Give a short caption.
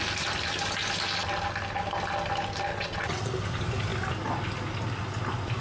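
Hot oil bubbling and crackling, with a dense patter of small pops, as chicken pieces deep-fry in a pot.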